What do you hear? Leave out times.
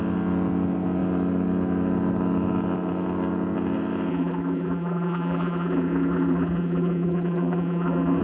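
Celebrity cruise ship Constellation's horn sounding two long, deep, steady blasts as the ship departs.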